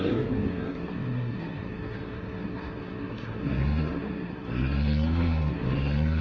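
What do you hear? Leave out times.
Reach stacker's diesel engine running loud, its pitch rising and falling again and again as the machine is revved and maneuvered.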